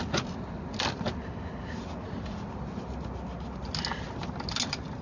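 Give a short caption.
Scattered sharp metallic clicks and clinks of a hand wrench working the drain plug on the oil filter housing loose, over a steady low hum.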